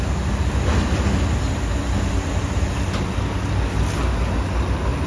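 Steady low vehicle engine rumble, with a few faint clicks about a half, two and a half and three and a half seconds in.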